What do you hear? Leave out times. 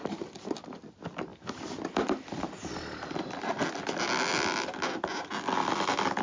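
Toy packaging being handled and worked at: plastic and cardboard crinkling and rustling, with a few sharp clicks and taps.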